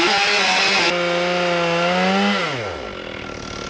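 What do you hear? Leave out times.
Stihl chainsaw in an Alaskan chainsaw mill, cutting through a walnut log at full throttle. The engine pitch wavers as it works under load.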